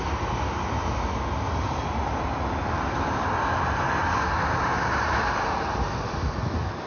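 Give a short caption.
Jet airliner engines at taxi power.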